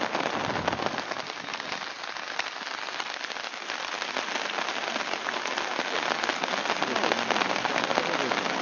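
Steady rain falling, with many small raindrop hits close to the microphone.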